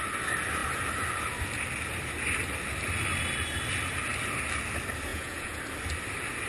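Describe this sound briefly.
Skateboard wheels rolling on asphalt: a steady low rumble with a few sharp clicks from cracks and seams in the pavement.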